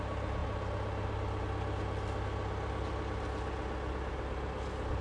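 John Deere excavator's diesel engine running steadily close by, a constant low hum.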